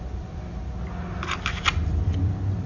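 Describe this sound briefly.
Light clicks and scrapes of a small servo-motor encoder's parts being handled and fitted by hand.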